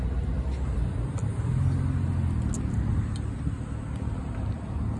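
Road traffic with a car engine pulling away, its low hum fading over the last couple of seconds.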